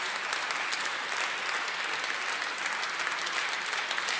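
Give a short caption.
Concert hall audience applauding steadily, a dense even patter of many hands clapping.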